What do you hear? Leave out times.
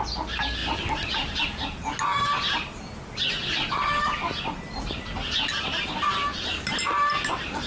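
Domestic chickens clucking: many short calls in an irregular run.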